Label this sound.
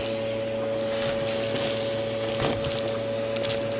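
vacuum cleaner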